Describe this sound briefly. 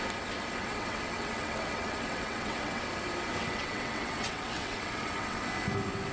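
Double-head circumferential seam welding machine for LPG cylinders running: a steady mechanical hiss and hum with a thin high whine, and a few short knocks and clicks.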